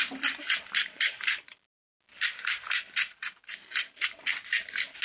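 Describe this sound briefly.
Hand-twisted pepper mill grinding black pepper.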